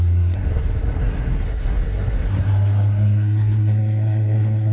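Truck engine running steadily, heard from inside the cab while driving through floodwater: a loud, steady low drone that changes abruptly about half a second in.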